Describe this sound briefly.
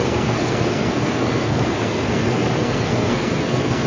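Fast, swollen river in flood rushing past over rocks, a steady even rush of water that does not change.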